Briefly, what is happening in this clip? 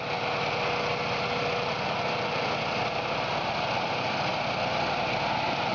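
Air-blast orchard sprayer running, its 13 hp Honda engine driving the blower fan: a loud, steady engine drone under a rushing blast of air, with one steady hum held throughout.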